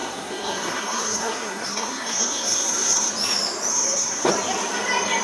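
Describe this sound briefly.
Small birds chirping over and over, many short arching calls overlapping each other.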